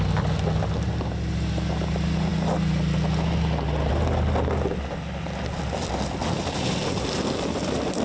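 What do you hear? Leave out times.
Mercedes-AMG G63's twin-turbo V8 revving.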